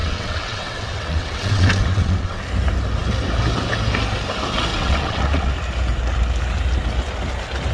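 Nissan Navara pickup driving through mud, its engine a low steady rumble that grows louder near the end as it nears, with wind noise on the microphone.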